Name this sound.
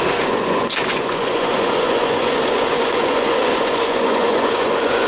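bandsaw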